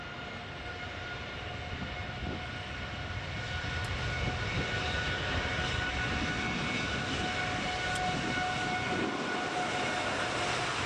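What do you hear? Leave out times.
Air India Boeing 787 Dreamliner's twin turbofan engines spooling up to takeoff power.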